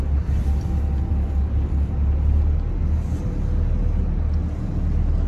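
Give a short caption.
Yacht's inboard engine running underway at steady cruising speed, a continuous low rumble.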